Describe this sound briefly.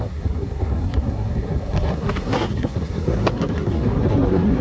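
Large ocean waves breaking and washing in at the water's edge, with strong wind buffeting the microphone.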